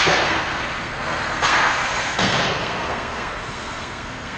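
Ice hockey play around the net: sharp knocks and scrapes of sticks, skates and puck, the first right at the start and two more about one and a half and two and a half seconds in, over a steady hum of rink noise.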